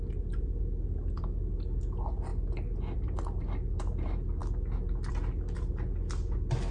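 Close-miked chewing of a mouthful of banana pudding with vanilla wafers, a scatter of many small, sharp mouth clicks.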